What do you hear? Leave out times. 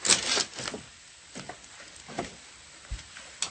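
Irregular light knocks, clicks and rustles, as of things being handled and moved, over a faint steady high-pitched tone.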